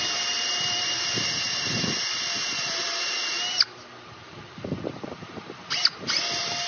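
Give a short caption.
Cordless drill with a spade bit boring into a wooden beam.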